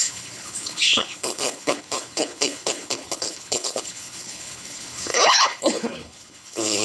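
Close-up mouth noises between a woman and her blue-and-gold macaw: a quick run of smacking kisses on the beak, a short rising-and-falling vocal sound, then a buzzing, wavering raspberry (a zerbert) near the end.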